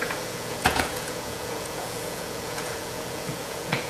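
Hard plastic lid being pressed onto a Vitamix blender jar: one sharp clack about a second in and a couple of light clicks near the end, over a faint steady low hum. The blender motor is not running.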